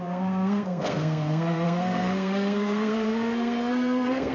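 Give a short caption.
Ford Escort rally car engine revving hard.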